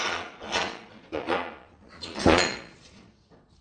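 Metal parts of a hand-crank meat grinder scraping and clanking as the retaining ring and perforated plate are unscrewed and pulled off. There are four or five short scrapes, the loudest about two and a half seconds in.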